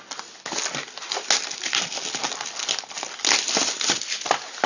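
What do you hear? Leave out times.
Crinkling and crackling of a sealed trading-card hobby box being handled and opened, and its plastic-wrapped card packs rustling, with irregular sharp crackles and a few tearing sounds.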